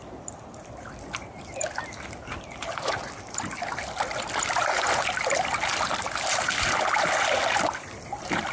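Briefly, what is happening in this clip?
Water splashing and trickling in irregular bursts as a hooked rainbow trout is lifted out of the water.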